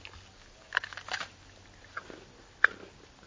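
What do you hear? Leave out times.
Mountain gorillas crunching and chewing on fresh plant stems, in irregular bursts of crunching.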